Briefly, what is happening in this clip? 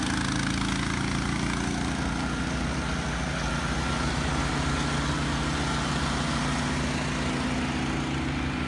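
Small gasoline engine on a wheeled pressure-washing machine running at a steady speed, with a steady hiss over it.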